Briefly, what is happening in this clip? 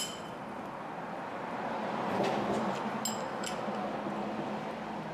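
Scattered sharp metallic clicks and clinks, about half a dozen, from a brake-caliper piston wind-back tool and wrench working against the caliper as the piston is turned back in. Under them is a steady low background noise that slowly fades.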